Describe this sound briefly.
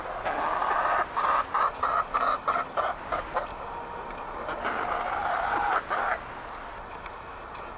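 Chickens clucking and calling in a long run of short calls.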